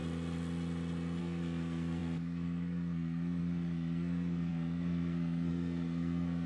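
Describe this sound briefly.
Ventrac 4520 compact tractor's engine running steadily under load while its power rake churns through gravel and grass roots.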